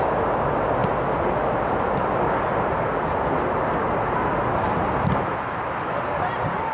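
Open-air sound of a youth football match: steady wind noise on the microphone with faint shouts from players. A single thud of the ball being kicked about five seconds in.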